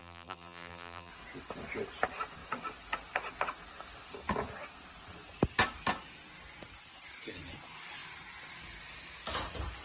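Meatballs, onions and chopped vegetables sizzling in an enamelled casserole pan, with a string of light knocks and scrapes as the chopped celery and tomatoes go in. Two sharp clacks come about five and a half seconds in.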